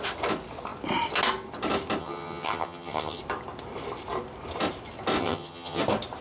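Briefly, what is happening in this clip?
Metal tools and hardware clinking and clicking irregularly, with a few sharper knocks, while a bolt is worked in by hand at the front of a Jeep's frame.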